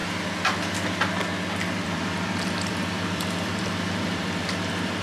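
Steady low hum of a running motor, with a couple of faint clicks about half a second in.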